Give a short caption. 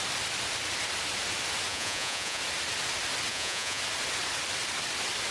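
Water sheeting down the walls of a cascade fountain and splashing into its trough, a steady hiss of falling water.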